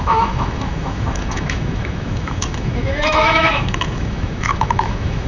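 A farm animal bleats once, a quavering call about three seconds in, over a steady low background rumble, with a few short clicks around it.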